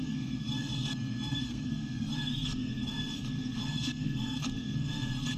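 Table saw running with its blade cutting slots into a wooden board: a loud, steady motor hum and blade whine, with short bursts of cutting noise about twice a second.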